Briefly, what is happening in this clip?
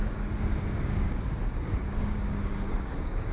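BMW G 310 GS's 313 cc single-cylinder engine running steadily at highway cruising speed, about 110 km/h and around 6500 rpm, with a steady pitch that drifts slightly with the throttle. Heavy wind rumble on the microphone underneath.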